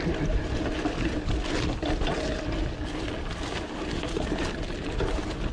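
Mountain bike rolling down a dirt forest singletrack: a steady low rumble from the tyres on the ground, with many small clicks and rattles from the bike as it bumps along.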